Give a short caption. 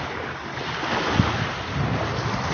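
Wind buffeting the microphone with low rumbles, over the steady wash of small waves on the shore.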